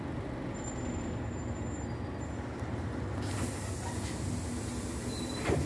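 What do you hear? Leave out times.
Interior of a Renault Citybus 12M city bus on the move: a steady engine and drivetrain drone.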